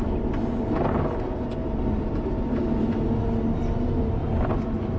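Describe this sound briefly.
Wheel loader's diesel engine running under load while it pushes snow with a Metal Pless pusher, a steady engine hum throughout.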